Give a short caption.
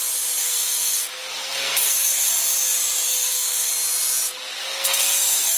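Ball-peen hammer tapping rapidly on the folded corner of a sheet-steel door laid on an anvil, in bursts with short pauses, dressing the mangled corners where the bent edges cross into a rounded edge.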